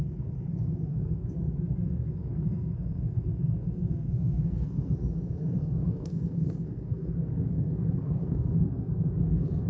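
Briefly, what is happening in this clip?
Steady low rumble of road and engine noise inside a moving car's cabin.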